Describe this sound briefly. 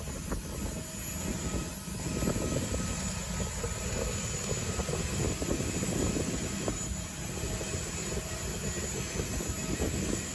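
Airport apron noise: a steady, loud low rumble of jet aircraft engines that swells and dips, with a faint steady whine above it.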